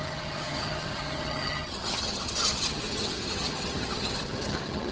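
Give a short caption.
Ride noise of an airport passenger vehicle heard from inside: a steady low rumble with a hum.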